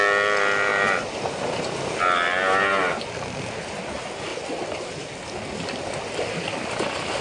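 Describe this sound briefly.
Cape buffalo in a herd lowing.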